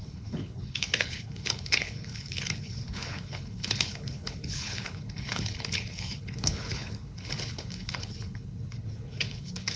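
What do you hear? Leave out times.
Dried Comet cleanser slabs being crumbled and crushed by hand over a ceramic sink: a continuous run of gritty crunching and crackling.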